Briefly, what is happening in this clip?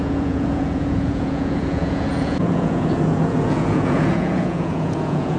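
Street traffic noise: vehicle engines running and passing.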